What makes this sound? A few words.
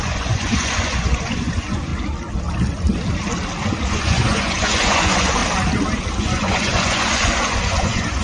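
waves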